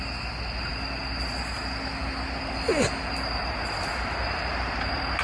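Crickets chirring steadily, a continuous high-pitched trill, with a single sharp click near the end.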